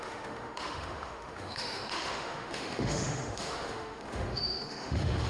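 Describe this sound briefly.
Table tennis balls clicking off bats and tables in a large gym hall: scattered quick ticks, some with a short high ping, with a few louder dull thuds among them.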